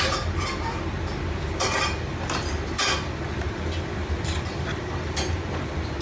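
Small clear plastic cup being handled by small hands: scattered light plastic clicks and taps, the loudest knock about two and a half seconds in.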